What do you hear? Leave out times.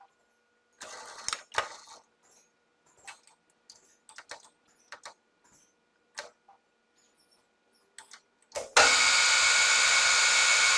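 Scattered light clicks and knocks of metal parts being handled.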